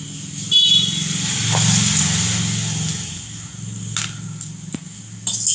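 A steel spoon clinks sharply with a short metallic ring about half a second in, then scrapes and taps lightly as sweet filling is spooned into a plastic kozhukattai mould. Under it runs a low rumble that swells around one and a half seconds in and slowly fades.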